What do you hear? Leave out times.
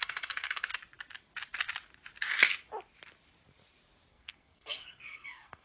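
Young kittens mewing.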